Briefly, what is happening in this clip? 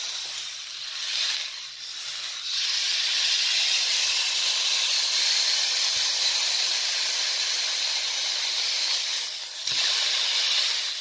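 Seasoned striploin steak sizzling in a hot nonstick frying pan.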